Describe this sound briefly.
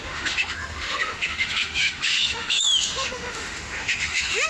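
Water birds calling over the pond.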